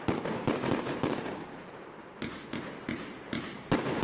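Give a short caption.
Hallmark Extravaganza 200-shot compound firework cake firing.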